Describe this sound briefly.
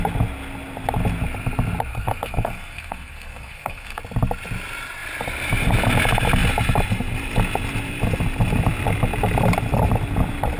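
BMW adventure motorcycle ridden over a rocky dirt road, heard from a helmet camera: the engine runs under wind buffeting on the microphone, with frequent knocks and rattles as the bike jolts over stones.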